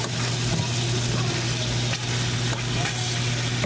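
Adobo sizzling in a pan as its sauce cooks down, over a steady low hum, with a sharp click about three and a half seconds in.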